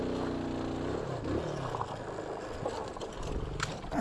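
Heavy touring motorcycle engine running on a steep rocky descent; its steady note breaks off about a second in. Rough scraping follows, then two sharp knocks near the end as the bike goes down on the rocks.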